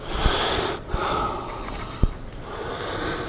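A person breathing close to the microphone in two long, soft breaths, with a few faint clicks.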